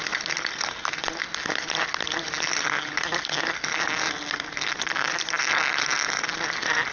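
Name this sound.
plastic bag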